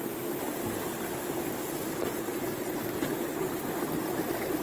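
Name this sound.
stream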